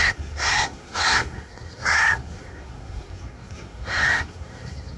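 A crow cawing five times: four harsh caws in quick succession, the fourth the loudest, then one more about three and a half seconds in.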